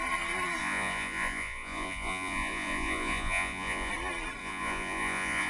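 Off-road dirt bike engine heard up close from the rider's own onboard camera, its revs rising and falling over and over as it is worked along a rough trail.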